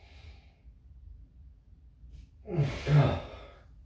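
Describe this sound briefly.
A man breathing hard from the effort of pull-ups: two soft breaths.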